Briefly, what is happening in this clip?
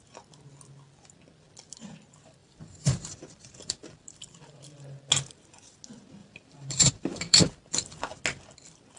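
Metal spoon clinking and scraping against a glass of ice cream, mixed with close-up eating and chewing sounds. Sharp clicks come at irregular intervals.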